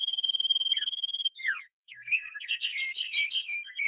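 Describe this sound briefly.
Common iora calling busily: long level whistles alternate with quick runs of short down-slurred notes and bursts of dense chatter.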